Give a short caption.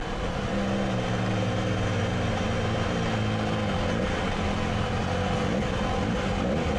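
On-board sound of a Benelli Café Racer 1130's three-cylinder engine running as the bike rides along, its note rising and falling with light throttle.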